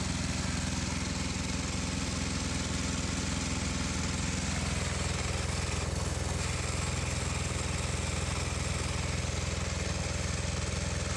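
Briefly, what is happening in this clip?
Yanmar-clone 186F single-cylinder diesel generator engine running loudly at a steady, even speed.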